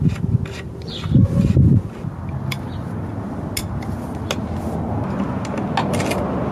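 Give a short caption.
A ratchet and socket being handled on a dirt bike's suspension linkage.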